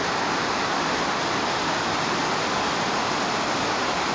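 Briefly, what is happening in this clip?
A waterfall cascading over rock ledges: a loud, steady, even rush of falling water.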